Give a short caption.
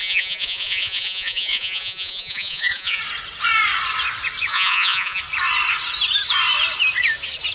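Many small birds chirping and twittering.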